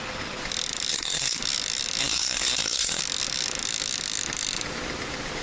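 Fishing reel running with a high, ticking buzz for about four seconds, starting and stopping abruptly, as a salmon is fought on the rod.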